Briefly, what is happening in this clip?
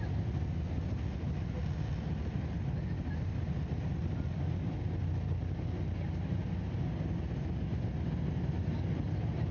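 Cabin noise inside a Boeing 747-8 airliner moving on the ground.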